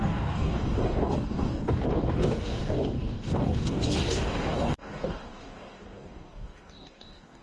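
Wind buffeting the microphone over the running of a small dinghy's outboard motor, a dense rumbling noise that cuts off abruptly about four and a half seconds in. What follows is a much quieter, even background of breeze and water.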